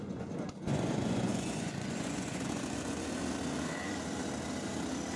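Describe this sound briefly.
Rotax Max 125 cc two-stroke kart engines running as the karts leave the pits, a dense noisy sound.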